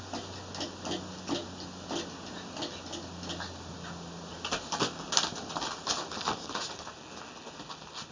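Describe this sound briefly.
Golden retriever puppies play-fighting on a blanket.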